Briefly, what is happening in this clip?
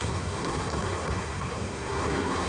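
Henry cordless vacuum cleaner running steadily with a faint high whine, its crevice tool sucking up foil confetti that clatters and ticks up the tube in irregular flurries.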